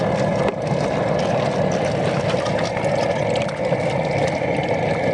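A propane burner running under the boil pot with a steady rushing noise, with faint splashing as live crawfish are scooped out of a water-filled cooler with a metal strainer.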